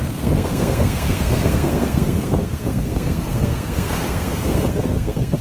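Sea surf breaking and washing up a shingle beach, with wind buffeting the microphone.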